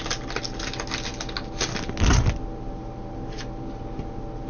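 A foil Pokémon TCG booster pack wrapper crinkling and tearing open: a run of crackles, with the loudest burst a little over two seconds in. Softer rustling of the cards follows.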